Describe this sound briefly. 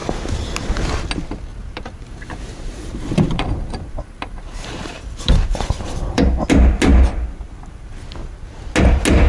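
Hammer striking a punch against the steel steering column and wheel hub of a Trabant 601, trying to drive out the notched taper pin that holds the steering wheel. Sharp knocks in irregular groups.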